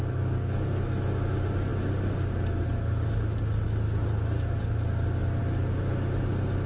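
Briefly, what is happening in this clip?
Engine of a side-by-side utility vehicle running with a steady low drone as it rolls slowly along.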